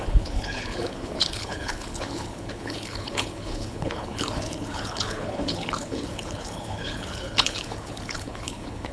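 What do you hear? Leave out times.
Eating rice by hand: fingers working rice on a plate and chewing, heard as scattered short mouth and finger clicks.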